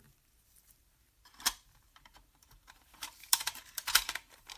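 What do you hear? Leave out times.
Scattered sharp clicks and taps of small painted tin toy parts being handled and worked by hand.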